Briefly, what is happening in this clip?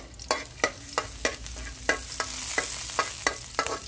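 Minced garlic sizzling in oil in a stainless steel wok, stirred with a metal spatula that scrapes and clinks against the pan.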